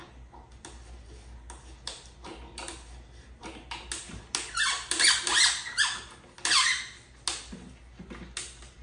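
Screw being turned by hand into a particleboard bookcase panel: a run of light clicks, then loud squeaks with falling pitch about halfway through as the screw bites into the board.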